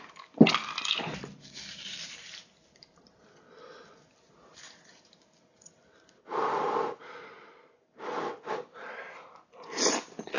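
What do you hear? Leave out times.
Close-miked eating of ramen and kimchi.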